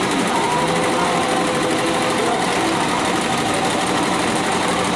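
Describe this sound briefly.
Tajima multi-needle embroidery machine stitching lettering onto a cap on its cap frame, running steadily at about 740 rpm with a continuous rapid needle clatter.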